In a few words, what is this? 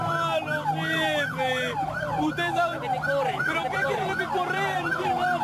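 siren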